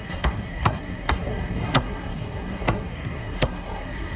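A meat cleaver chopping meat on a chopping block: about eight sharp strikes at an uneven pace, stopping a little before the end, over a steady low rumble of street noise.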